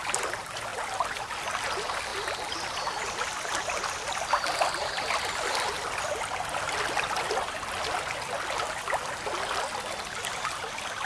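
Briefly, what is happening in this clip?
Small waterfall pouring into a rock pool: a steady rushing hiss with scattered splash and drip clicks, growing gradually louder.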